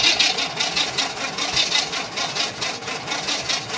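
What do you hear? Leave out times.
Engine of a snowplow truck running close by, with irregular louder bursts over the steady running.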